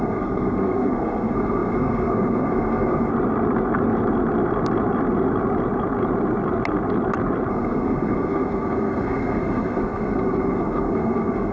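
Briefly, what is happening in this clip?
Steady rolling and wind noise of a bicycle riding on an asphalt road, heard through a bike-mounted camera.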